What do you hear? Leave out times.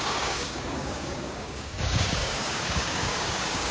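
Carpet-cleaning extraction wand being drawn across carpet.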